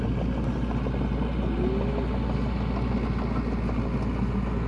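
Small crawler bulldozer's diesel engine running steadily as the machine pushes soil, with a fast, dense clatter from its running gear.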